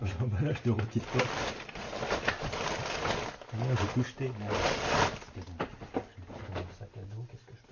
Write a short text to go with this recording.
We are exploring a very inclined tunnel. It's hard to find a way inside the underground mine.